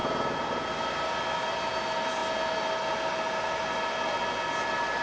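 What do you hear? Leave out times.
Eurocopter helicopter's turbine and rotor noise heard from inside the cabin: a steady rushing drone with several constant whining tones.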